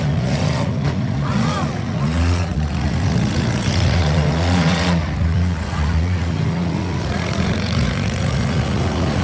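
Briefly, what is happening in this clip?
Several small-car demolition derby engines running and revving together, their pitch rising and falling continuously, with crowd voices mixed in.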